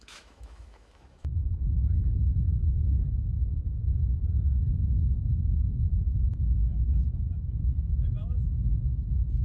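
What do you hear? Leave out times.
A few light metallic clicks of flight-harness fittings being handled.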